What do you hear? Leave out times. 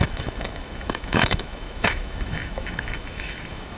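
A handful of sharp clicks and knocks.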